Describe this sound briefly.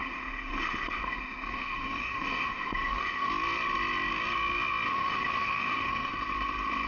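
Honda CR250 two-stroke dirt bike engine revving up and down while being ridden, its pitch rising and falling with the throttle.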